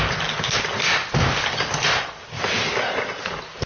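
Several knocks and clunks from a carpet stretcher's metal head and lever arm being worked and shifted on carpet, with one heavy thump about one and a half seconds in and a sharp click near the end, and scuffing in between.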